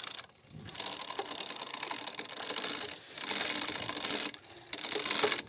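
Hand-pulled chain hoists lifting a trailer frame: fast ratcheting clicks of the hoist mechanism and chain, in runs of one to two seconds with short breaks between pulls.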